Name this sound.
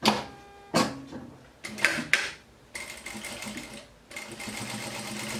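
sewing machine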